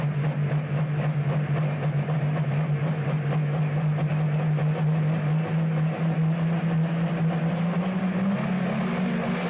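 Big diesel engines of John Deere pulling tractors running loud and steady just after a cold start. One engine revs up about seven and a half seconds in, its pitch rising and then falling back near the end.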